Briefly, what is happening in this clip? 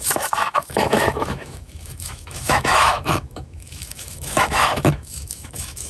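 Kitchen knife slicing through boiled horse meat on a wooden cutting board, in irregular sawing, scraping strokes with now and then a sharp knock of the blade against the board.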